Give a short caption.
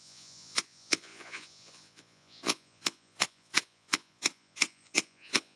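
A metal digging tool striking and prying among stones in wet, gritty soil.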